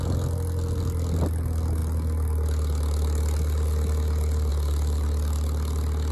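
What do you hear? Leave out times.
Gusting wind on the microphone with the straight-piped engine of an International Harvester TD-6 crawler running.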